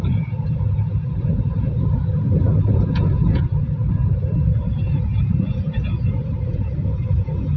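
Steady low rumble of a car on the move, heard from inside the cabin: engine and road noise, with a few faint ticks about three seconds in.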